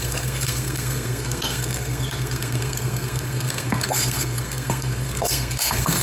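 Fried rice sizzling in a steel wok as chunks of barbecue chicken are tipped in from a bowl, with scattered clicks and scrapes of a utensil against the wok that come thicker and louder near the end as the stirring starts. A steady low hum runs underneath.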